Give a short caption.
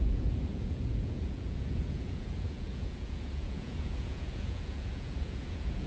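Wind buffeting the microphone as a steady low rumble, over the wash of the sea along a ship's side.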